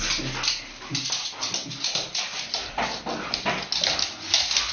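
Excited dogs moving about on a laminate floor: many short claw clicks and scrabbling footsteps, with a sharp knock right at the start and a few brief low whines.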